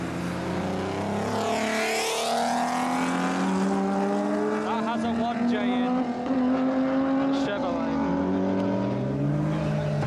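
Modified cars driving off and accelerating. One passes close about one and a half seconds in, then an engine note climbs steadily as a car pulls away, with voices shouting around the middle.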